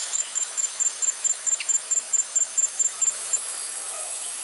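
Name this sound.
insects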